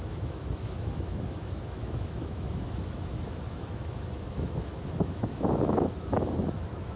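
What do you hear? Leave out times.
Wind buffeting the microphone over the steady low rumble of a boat moving through the water.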